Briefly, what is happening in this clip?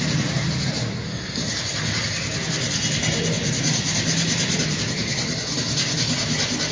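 Coloured pencil shading on drawing paper.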